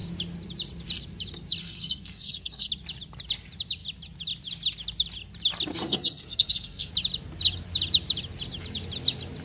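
A group of domestic chicken chicks peeping continuously, a dense stream of short, high, downward-sliding peeps.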